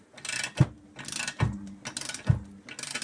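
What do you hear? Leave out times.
Ratchet handle on a cylinder stud removal tool, worked back and forth to unscrew a cylinder stud anti-clockwise.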